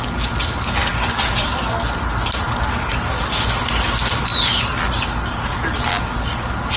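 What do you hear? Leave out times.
Birds chirping faintly now and then, with a couple of sharp snaps as daylily flower stems are broken off by hand.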